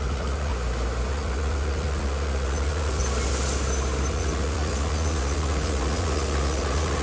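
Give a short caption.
Diesel engine of a D41E crawler bulldozer running steadily under load as it pushes gravel, with other road machinery running nearby.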